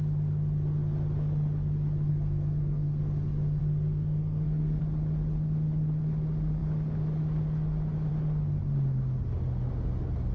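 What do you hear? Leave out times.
Motorboat engine running under way, with wind buffeting the microphone and water rushing past.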